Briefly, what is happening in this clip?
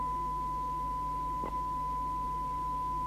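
Steady 1 kHz test tone from a signal generator, received and played through the speaker of a Barracuda GT868 27/81 FM CB radio under alignment.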